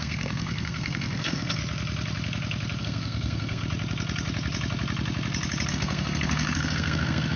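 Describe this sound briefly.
Kubota RT120 single-cylinder diesel engine on a two-wheel walking tractor chugging steadily while pulling a plough through the soil.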